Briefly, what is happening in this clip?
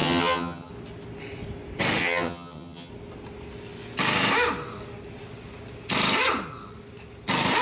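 Pneumatic impact wrench hammering on a pickup truck's wheel lug nuts.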